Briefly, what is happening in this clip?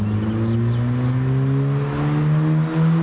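Ford Fiesta Mk6 with an upgraded aftermarket exhaust accelerating in one gear, its exhaust note loud and rising steadily in pitch.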